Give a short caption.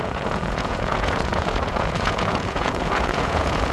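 Steady, loud wind rushing over the microphone as the electric bike rides at full speed on the throttle.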